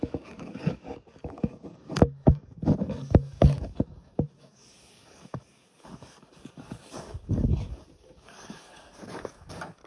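Irregular knocks and clatter of a camera being handled and set in place, mixed with footsteps in snow, then a louder low rumble near the end.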